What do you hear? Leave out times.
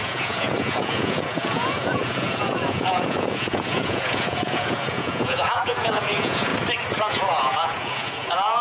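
Tiger I tank's Maybach V12 petrol engine running as the tank drives around the arena.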